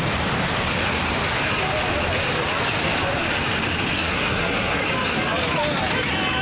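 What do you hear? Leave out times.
A small caterpillar kiddie roller coaster running around its track: a steady rush of noise.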